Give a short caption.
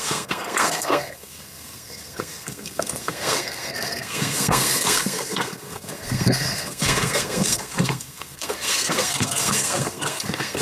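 A utility knife cutting through packing tape and cardboard on a taped-up box, with irregular faint clicks, scrapes and short tearing sounds as the box is turned and worked open.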